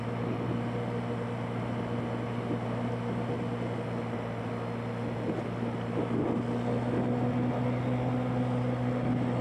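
Motorbike engine running steadily while riding, a constant hum, with wind buffeting the microphone and a stronger gust about six seconds in.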